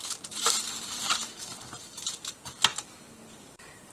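Metal spoon stirring diced potatoes and onions in a foil-lined baking tray: a run of scrapes and clicks of the spoon against the foil and the tray over the first second and a half, with one sharp click near three seconds.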